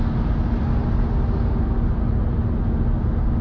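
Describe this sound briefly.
Car driving at motorway speed: steady tyre roar and road noise with a constant hum underneath, unchanging throughout.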